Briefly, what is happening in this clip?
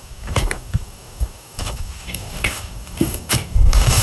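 Hands handling a cardboard toy box and a toy: quiet scattered clicks and taps.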